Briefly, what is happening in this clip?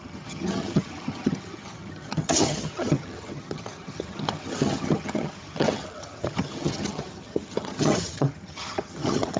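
Close-up handling of a cardboard graphics-card box: a string of taps, knocks and scrapes as it is turned over and opened.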